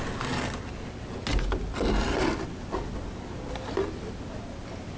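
Blister-packed flashlights being handled and stood up on a tabletop. A few light taps and knocks of card and plastic, the sharpest about two seconds in and a last one near four seconds.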